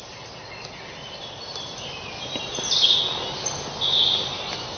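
Outdoor ambience: a steady background hiss with thin, high bird chirps scattered through it, dropping away about four and a half seconds in.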